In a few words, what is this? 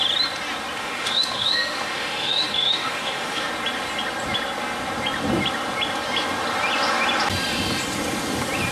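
bird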